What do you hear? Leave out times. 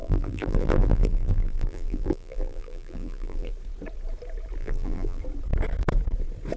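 Muffled underwater rumble and rushing water heard through a submerged camera's microphone, with repeated knocks and clicks from handling the camera and spear.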